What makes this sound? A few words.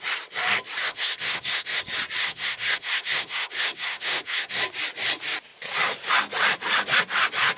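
hand saw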